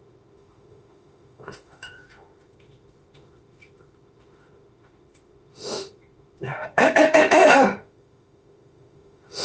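A woman coughing in a quick fit of five or six coughs in about a second, the loudest sound here, with a short sharp breath or sniff shortly before it and another near the end. A few faint clicks come early.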